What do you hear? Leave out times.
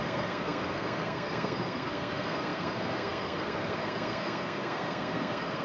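Helicopter in flight, heard from inside the cabin: an even, constant rush of engine and rotor noise with a few steady whining tones held over it.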